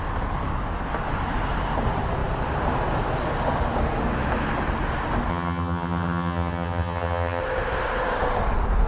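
Steady wind rumbling on the microphone mixed with road traffic noise, swelling near the end.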